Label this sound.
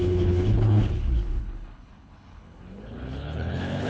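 car engine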